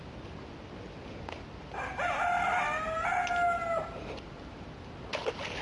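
A rooster crowing once, a call of about two seconds, with a few sharp clicks near the start and near the end.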